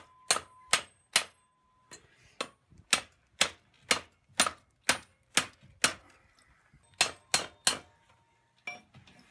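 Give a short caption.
Hand hammer striking hot steel on a small $15 anvil, forging a bend into a hatchet's handle bar.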